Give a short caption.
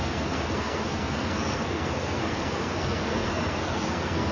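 Steady city street noise: a continuous traffic rumble and hiss with a low hum underneath.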